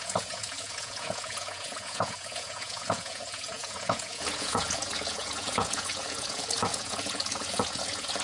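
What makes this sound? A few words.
knocking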